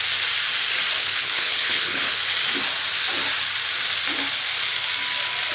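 Bitter melon and egg sizzling in a hot frying pan as they are stir-fried, a steady sizzle with soft, irregular stirring sounds from wooden chopsticks turning the pieces.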